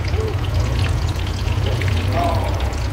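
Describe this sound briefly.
Surmai (kingfish) slices shallow-frying in hot oil in a pan: a faint, steady sizzle with small scattered crackles.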